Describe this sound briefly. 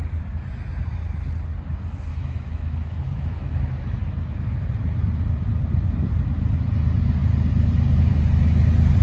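Diesel freight train passing close by.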